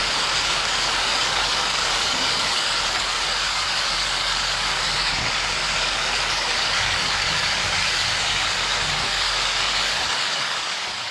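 Bird and squirrel meat stir-fried with lemongrass and chili sizzling steadily in a frying pan, fading away near the end.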